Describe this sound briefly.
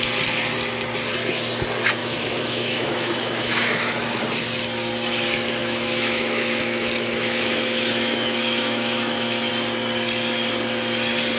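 Vacuum cleaner running steadily as it sucks up a heap of dry debris from carpet.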